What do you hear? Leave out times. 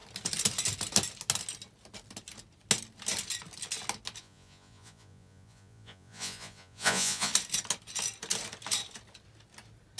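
White disposable plastic spoons and forks cracking, snapping and clattering as stockinged feet crush and shuffle through a pile of them.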